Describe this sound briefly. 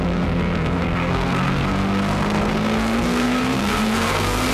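Legend race car's Yamaha motorcycle engine at racing speed.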